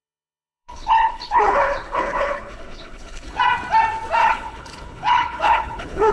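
Borzois giving short, high-pitched barks and yelps one after another, starting about a second in.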